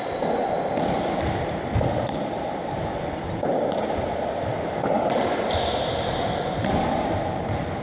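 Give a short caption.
Racketball rally: the hollow rubber ball smacking off rackets.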